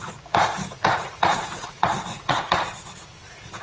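Chalk writing numbers on a blackboard: a run of sharp taps about half a second apart as each stroke lands, falling quiet near the end.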